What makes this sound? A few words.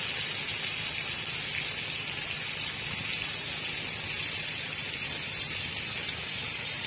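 frying oil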